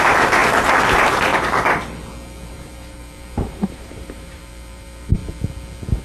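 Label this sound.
applause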